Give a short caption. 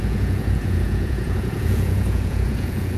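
Motorcycle engines idling as a steady low rumble.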